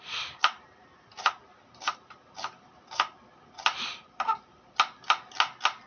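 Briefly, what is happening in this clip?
Kitchen knife chopping an onion into small pieces on a wooden cutting board.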